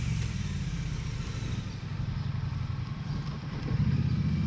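Motor vehicle engine running with a low, pulsing note. It eases off slightly about two seconds in and picks up again about four seconds in.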